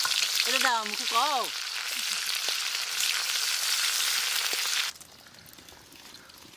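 Sliced onions sizzling as they fry in hot mustard oil with cumin and whole spices in a karahi, being turned with a metal spatula. The sizzle cuts off suddenly about four and a half seconds in, leaving only a much quieter background.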